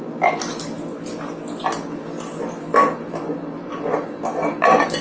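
Boiled vegetables tipped from a pan into a thick masala paste, landing with a few separate soft wet plops and squelches.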